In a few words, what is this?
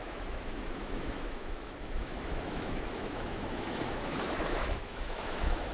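wind and surf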